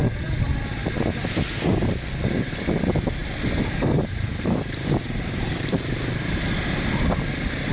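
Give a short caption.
Small motorcycle engine running as it rides through a shallow river, with water splashing under the tyres and wind buffeting the microphone, a constant rough rumble.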